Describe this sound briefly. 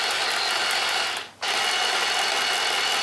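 LEGO Technic rudder drive from the RC unit's motor output, its plastic gears running with a steady mechanical whirr as the boat's rudders swing.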